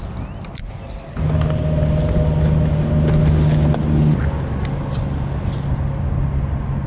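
A sharp click, then a steady motor hum that starts suddenly about one and a half seconds in. About halfway through it drops a little in pitch and loudness and keeps running.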